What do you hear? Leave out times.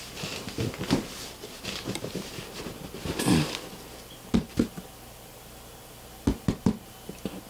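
Objects being handled in a small room: scattered light clicks and rustling.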